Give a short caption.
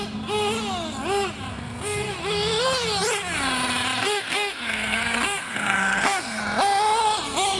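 Go-Tech .21 nitro engine of a 1/8-scale Losi RC buggy, revving up and down over and over with the throttle, its high whine rising and falling in pitch.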